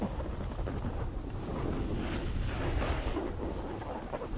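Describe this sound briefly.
Wind buffeting the microphone during a fast downhill run, a steady low rumble, with swelling hiss and scrape of board edges carving across packed snow.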